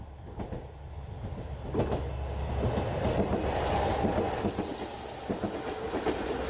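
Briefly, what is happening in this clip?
Two-car JR Shikoku 2000 series diesel railcar passing at speed: its engines running and its wheels clicking over rail joints.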